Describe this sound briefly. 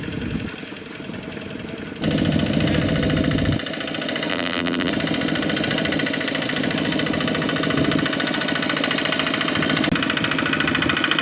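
Single-cylinder Kubota diesel engine of a two-wheel walking tractor running hard with a fast, even knocking beat as it drives through deep mud. Its pitch and loudness change abruptly a few times.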